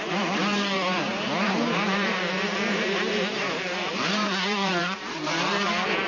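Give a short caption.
A pack of 125cc two-stroke motocross bikes racing, the engines revving up and down through the gears with several pitches overlapping.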